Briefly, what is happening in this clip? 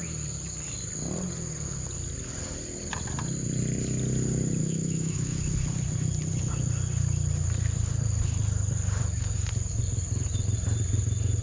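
Steady high-pitched drone of insects (crickets or cicadas).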